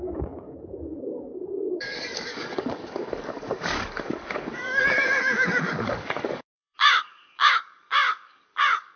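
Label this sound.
horse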